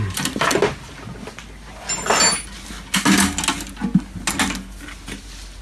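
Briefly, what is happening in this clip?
Knocks, clunks and rattles of the Chain Shark grinder's aluminium arm frame being picked up and moved about by hand, in a few separate bursts with a sharp click or two.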